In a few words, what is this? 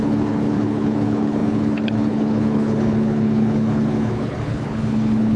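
car engine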